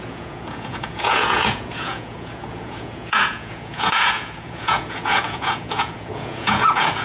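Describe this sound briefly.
Chef's knife chopping a stalk on a wooden cutting board.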